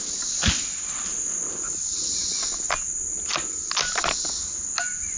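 Insects droning steadily at a high pitch, broken by about six sharp clicks or snaps, the loudest two close together near the middle.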